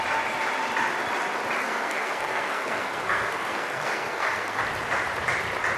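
Audience applauding, a steady patter of many hands clapping with a few louder single claps standing out in the second half.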